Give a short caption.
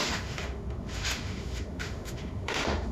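Paper journal pages rustling and items being handled in a cardboard shoebox, with a few soft knocks.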